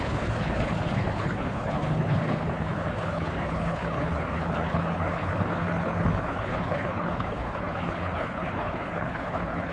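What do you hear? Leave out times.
Steady rumble of a passenger train rolling away behind steam locomotive Reading & Northern 425.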